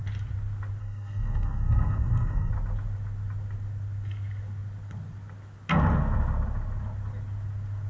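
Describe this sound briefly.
Five-a-side football in play: the ball is kicked and knocked about over a steady low hum.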